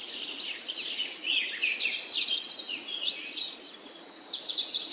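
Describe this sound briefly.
A dense chorus of many birds chirping and calling, overlapping chirps and trills that swell and fade in waves.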